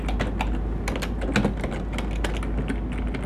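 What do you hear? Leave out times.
Typing on a computer keyboard: an irregular run of key clicks.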